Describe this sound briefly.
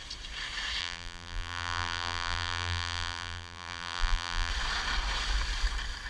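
Skis hissing and scraping over groomed snow through linked turns.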